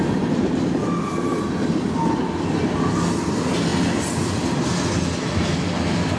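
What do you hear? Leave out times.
Manifest freight train of covered hoppers and tank cars rolling past at close range: a steady, loud rumble of steel wheels on rail with clicks and clacks over rail joints.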